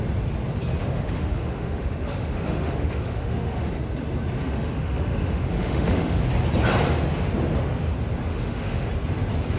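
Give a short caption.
Freight train's enclosed autorack cars rolling past close by: a steady rumble of steel wheels on rail.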